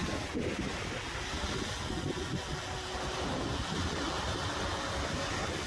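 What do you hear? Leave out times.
Quadcopter fishing drone hovering and flying out close overhead with a fishing line attached, its rotors giving a steady hum. Wind rumbles on the microphone.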